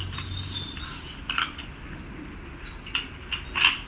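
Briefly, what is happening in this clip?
Two Doberman puppies eating from stainless steel bowls: irregular chewing crunches and clinks of muzzles and food against the metal bowls.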